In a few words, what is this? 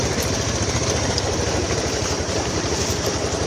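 motorcycle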